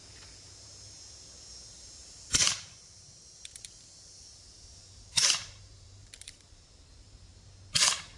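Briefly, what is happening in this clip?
Six shots from an Umarex Colt Peacemaker CO2 pellet revolver.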